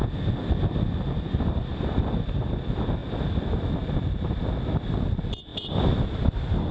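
Riding a motorcycle in traffic: a steady, loud rush of wind on the bike camera's microphone over the vehicle noise, with a faint steady high whine. The sound briefly dips and comes back near the end.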